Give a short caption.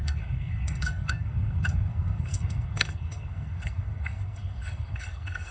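Metal clicks and ticks of a folding camp shovel being opened and its parts worked into place.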